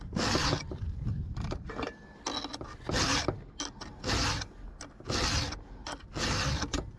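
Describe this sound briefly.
A 5.5 mm round chainsaw file in a file guide rasping across the cutters of a .404 semi-chisel chainsaw chain, sharpening it by hand.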